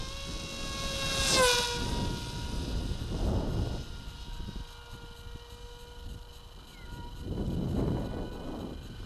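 A small electric racing wing's brushless motor and propeller droning in flight. Its pitch drops sharply about a second in, then holds steady and fades near the end, over a low rumble.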